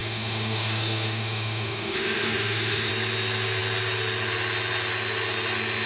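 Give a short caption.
Angle grinder with an abrasive disc running and grinding the steel handles of a pair of pliers, a steady motor whine under a hiss of disc on metal.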